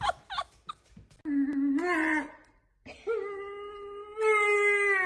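German Shepherd puppy howling: a short howl that steps up in pitch, then a long steady howl of about two seconds that drops in pitch as it ends.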